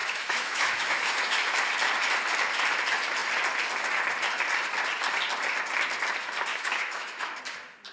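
An audience applauding, starting all at once and dying away near the end.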